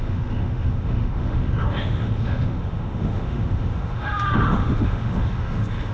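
Outdoor ambience on a moving bike ride: a steady low rumble, with passers-by's voices briefly about two seconds in and louder about four and a half seconds in.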